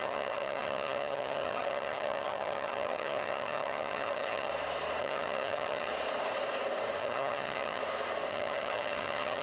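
Small electric motor spinning the rotor of a model helicopter, running steadily with a mechanical whir. A low hum underneath shifts in pitch about five and a half to six and a half seconds in, as the model swings.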